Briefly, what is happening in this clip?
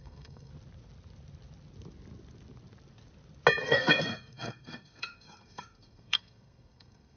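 Clinks and clanks from the enamelled cast-iron lid of a potjie pot.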